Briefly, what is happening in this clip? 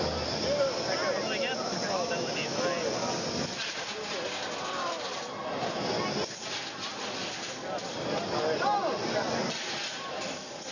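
An antweight combat robot's spinning blade weapon whining at a high pitch, the whine coming and going, with scattered knocks and clatter of the small robots striking each other and the arena, over steady crowd chatter.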